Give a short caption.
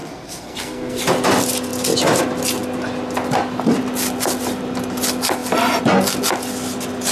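Kitchen knife chopping onions on a cutting board.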